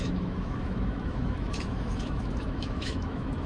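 Steady low rumble of a car idling, heard inside the cabin, with a few faint clicks of chewing on a soft dinner roll.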